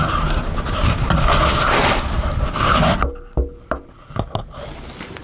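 Camera handling noise: rubbing and scraping, then a few sharp knocks about three seconds in as the camera is set down.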